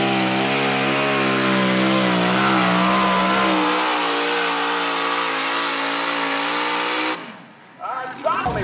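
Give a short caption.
Pro Modified pulling tractor's engine running flat out as it pulls the sled.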